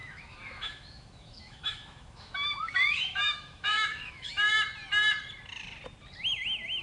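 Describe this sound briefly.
Several wild birds calling over one another.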